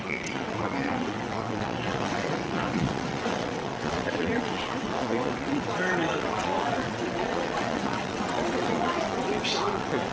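Indistinct voices talking throughout over a steady low hum and wash of background noise.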